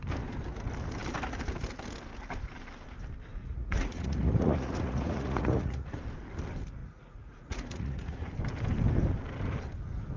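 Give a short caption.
Mountain bike descending a dirt and gravel trail at speed: tyres rumbling over loose stones, knocks from the bike over bumps, and wind rushing over the handlebar camera's microphone.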